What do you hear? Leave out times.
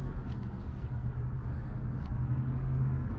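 Low, steady hum of road traffic.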